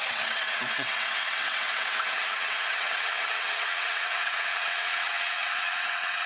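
Small electric motor and plastic gear train of a TOMY Galaxy Pinball toy game running fast under battery power, making a steady, even whirring.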